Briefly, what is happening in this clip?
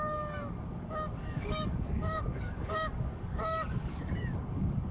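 Geese honking.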